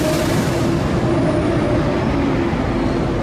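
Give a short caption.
Athens Metro Line 2 electric train pulling out of an underground station platform: wheels running on the rails under a steady electric motor tone.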